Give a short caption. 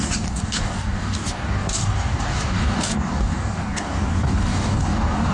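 Footsteps and scuffs on a steep dirt forest trail, picked up by a body-worn camera, under a dense rumbling noise on the microphone.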